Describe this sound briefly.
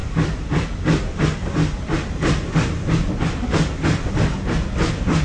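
Steam locomotive working under steam.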